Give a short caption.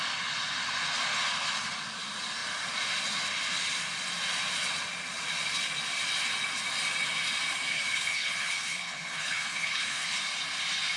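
Engines of a Jetstar Airbus A320-family airliner at takeoff power as it rolls down the runway.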